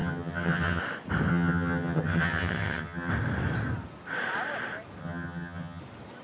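A person breathing close to the microphone: faint rushes of air that come and go about every second.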